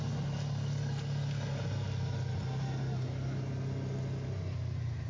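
Side-by-side off-road vehicle's engine running at a steady low drone while driving along a dirt trail, heard from on board; its pitch shifts slightly near the end.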